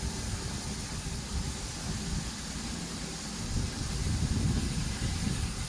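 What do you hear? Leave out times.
Steady hiss of steam from standing saddle-tank steam locomotives, with an uneven low rumble underneath.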